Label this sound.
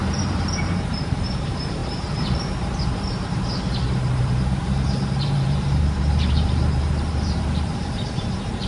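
shrike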